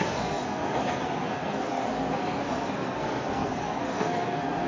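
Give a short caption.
Steady mechanical rumble of a large container ship under way, with a faint steady hum and a few light clicks.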